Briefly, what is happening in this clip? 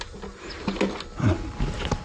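Scattered clicks and light knocks from wires and connectors being handled at a heat pump's defrost control board.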